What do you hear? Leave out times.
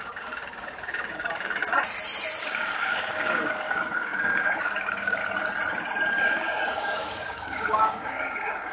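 Electric coffee grinding machine running while coffee beans are fed into its steel hopper: a steady mechanical grinding and rattling of beans being crushed. It grows louder in several stretches as more beans go in.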